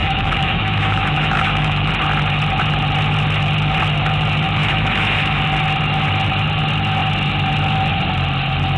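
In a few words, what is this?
motorcycle engine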